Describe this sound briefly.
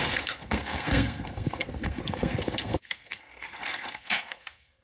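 Close handling noise: tearing and crinkling.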